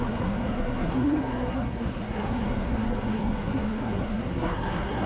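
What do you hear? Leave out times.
Stepper motor running under a SparkFun Easy Driver board, stepping its shaft round with a steady, printer-like buzzing whine that shifts a little in places.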